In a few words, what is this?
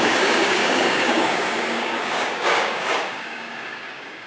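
freight train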